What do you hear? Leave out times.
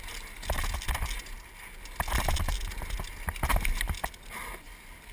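Mountain bike descending a rough dirt trail at speed: a dense run of sharp knocks and rattles from the bike jolting over bumps, over a steady low rumble of wind buffeting the camera microphone.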